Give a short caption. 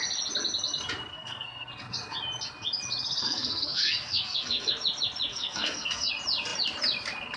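Caged finches singing, the goldfinch × canary hybrids and goldfinches kept here.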